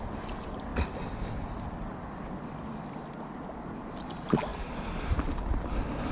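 Wind buffeting the microphone in uneven gusts, with two short sharp knocks, one about a second in and a louder one about four and a half seconds in.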